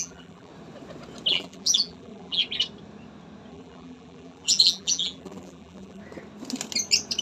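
Pigeons flapping their wings in short bursts of fluttering a second or two apart, with quicker, busier flapping near the end.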